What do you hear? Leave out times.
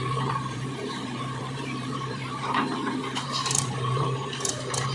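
Diesel engines of a JCB 3DX backhoe loader and a farm tractor running steadily, with metallic rattling, clanking and scraping from the loader working soil into a tractor trolley.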